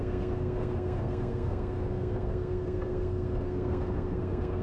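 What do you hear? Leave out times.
A boat's outboard motor running at a steady speed, one unchanging hum over a low rumble, with wind buffeting the microphone.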